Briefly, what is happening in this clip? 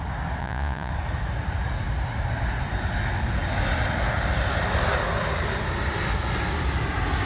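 Boeing C-17A Globemaster III's four Pratt & Whitney F117 turbofan engines passing low overhead on landing approach.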